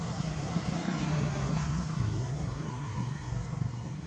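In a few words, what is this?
vehicle engine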